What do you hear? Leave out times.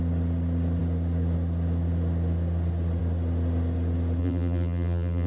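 Steady low drone of an aircraft's engines during flight, unchanging.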